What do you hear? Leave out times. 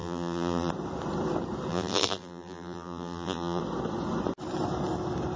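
Interurban bus cabin at road speed: the engine's steady drone and continuous road and tyre noise.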